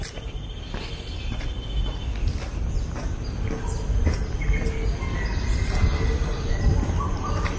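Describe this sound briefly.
Outdoor park ambience: a steady high drone of insects with birds chirping now and then, light footsteps on a paved path, and a low rumble underneath.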